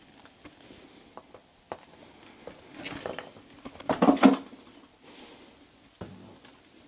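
Footsteps and handling noises moving through a debris-strewn abandoned room: scattered small knocks and rustles, with a louder clatter of several quick knocks about halfway through.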